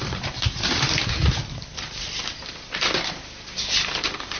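Pages of a paper notebook being turned by hand: soft paper rustles in several short flurries.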